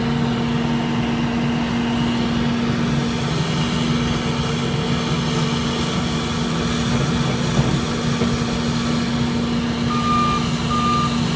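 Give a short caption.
Bobcat skid-steer loader running steadily with a low drone, heard through a window.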